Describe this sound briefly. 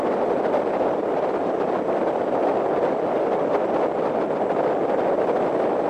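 Hyundai Genesis Coupe on the move.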